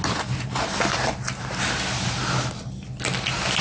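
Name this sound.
cardboard box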